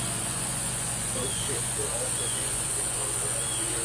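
Soft calls of a foraging wild turkey flock: four short, high peeps about a second apart, with faint low clucks between them. Behind them runs a steady high insect drone and a low hum.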